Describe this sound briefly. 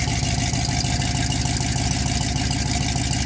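A 1979 Ford F-150's 460 big-block V8 idling steadily, just after a cold start in 15-degree weather.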